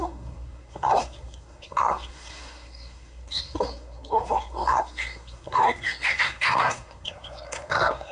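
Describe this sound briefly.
Mother hen clucking in short, irregular clucks over her newly hatched chicks, with the chicks' high peeps in between.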